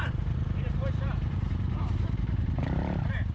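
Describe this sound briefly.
An off-road vehicle engine runs steadily at low revs.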